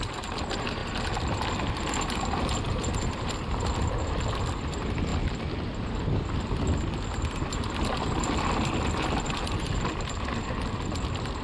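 Hardtail e-mountain bike rolling fast on a dry dirt trail at about 35 km/h: a steady rush of wind on the microphone and tyre noise, with frequent rattling clicks from the bike over small bumps.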